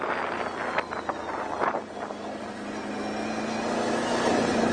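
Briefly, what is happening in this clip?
Can-Am Outlander 1000 ATV's V-twin engine pulling the quad along under throttle, with wind buffeting the microphone.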